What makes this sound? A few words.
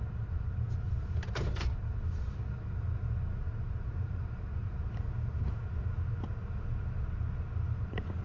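vehicle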